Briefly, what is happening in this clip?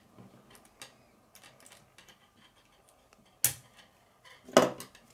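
Plastic K'nex rods, connectors and gears clicking and rattling as they are handled and snapped together.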